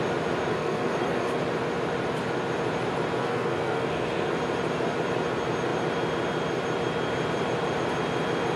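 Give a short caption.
Ship's engine-room machinery running: a loud, steady drone with a few constant whining tones on top.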